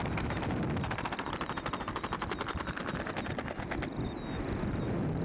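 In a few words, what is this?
wind noise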